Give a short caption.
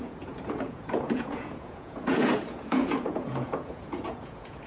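Bosch Rotak 34-13 lawnmower handle tube knocking, clicking and scraping against the plastic mower deck as it is worked into its mountings. The knocks come irregularly.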